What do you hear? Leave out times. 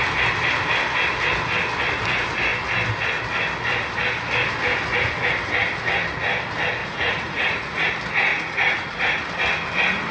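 Three-rail O gauge model trains running on track.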